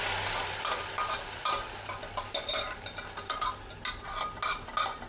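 Cooked masoor dal hitting a hot kadhai of browned onions for the tadka: a loud sizzle that fades away over about three seconds. Then a spoon scrapes and taps against the steel pot as the last of the dal is scooped out, sharp ringing metal clicks about three times a second.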